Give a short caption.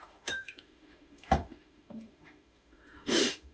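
Close-miked chewing of a mouthful of food, with irregular small clicks throughout and a few louder bursts of mouth noise.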